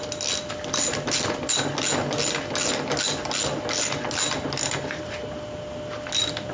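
Hand ratchet wrench clicking as bolts are run down on a small engine's side cover: a quick run of clicks, about four to five a second, for about five seconds, then a single click near the end.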